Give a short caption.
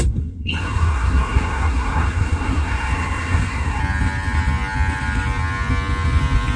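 Electric beard clippers: a click.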